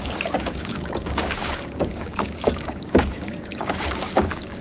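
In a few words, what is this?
water on kayak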